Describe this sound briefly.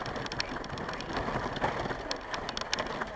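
Noise inside a 4x4 driving slowly along a rough, muddy lane: a steady rush with many sharp clicks and rattles scattered through it.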